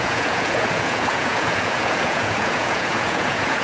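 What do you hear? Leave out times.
Steady rush of a mountain trout stream flowing over its rocky bed.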